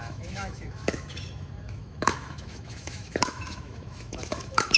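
Pickleball rally: paddles hitting the plastic ball back and forth, sharp pops about a second apart.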